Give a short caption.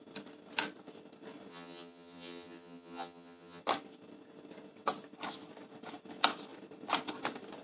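Small metal and plastic clicks and taps from a D-ring screw and an F38 quick release plate being handled and screwed onto a camera's base, coming at irregular intervals.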